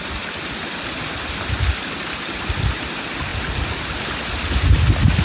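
Wind on an outdoor microphone: a faint steady rush with irregular low buffeting, a couple of gusts about one and a half and two and a half seconds in and more near the end.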